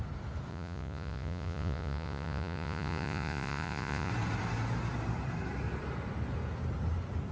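Diesel semi-truck pulling a tanker trailer driving past: engine rumble with road noise, growing louder toward the middle and staying loud.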